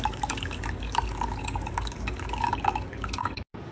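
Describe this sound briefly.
Hot herbal infusion poured from a pot through a metal mesh strainer into a glass jug.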